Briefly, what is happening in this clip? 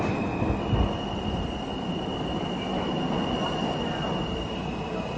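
R160A-2 subway train entering the station and running alongside the platform.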